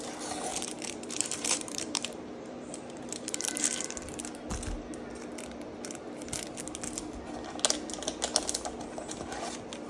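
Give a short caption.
Crinkling and crackling of clear plastic wrapping and trading cards being handled and pulled out of the box, in irregular bursts of small crackles.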